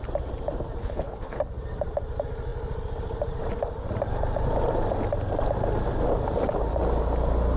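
Motorcycle engine running steadily as the bike is ridden, a low rumble with a run of short, sharp ticks over it. A faint higher engine tone comes in about four seconds in.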